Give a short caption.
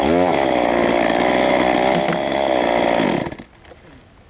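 Stihl chainsaw running at full throttle while cutting into an oak log.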